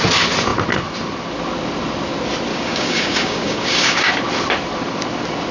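Light, irregular scratching and tapping of hand work on small cuckoo clock parts while dirt is cleaned out. The sounds come in two short clusters, about half a second in and again around three to four and a half seconds in.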